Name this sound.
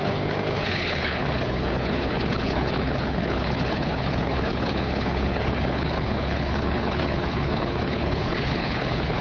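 off-road vehicle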